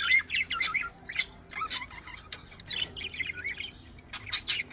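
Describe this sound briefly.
Budgerigars chattering and warbling in a continuous stream of rapid chirps and squawks, the courtship chatter of budgies in breeding condition.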